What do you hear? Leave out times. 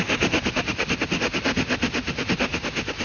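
A vinegar-soaked cloth towel being scrubbed hard and fast against woven car-seat upholstery, a rapid even rhythm of rubbing strokes, to lift out play slime.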